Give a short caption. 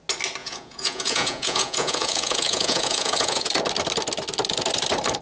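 Hydraulic shop press forcing the annulus of a Triumph A-type overdrive out of its rear housing.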